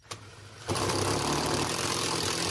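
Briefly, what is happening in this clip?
Milwaukee cordless impact driver, fitted with a 5/16-inch drill bit, drilling a hole through painted wood.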